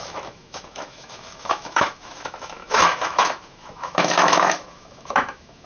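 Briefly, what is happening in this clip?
Plastic blister pack being torn open and peeled off its cardboard backing: irregular crinkling and crackling of the thin plastic.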